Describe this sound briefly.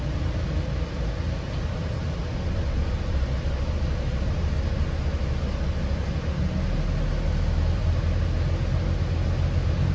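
Interior noise of an Enviro400H City hybrid double-decker bus running.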